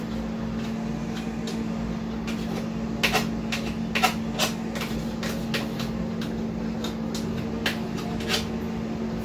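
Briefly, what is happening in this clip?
Irregular light clicks and scrapes of kitchen utensils working over a mixing bowl while cream cheese and condensed milk go in, with a steady low hum underneath.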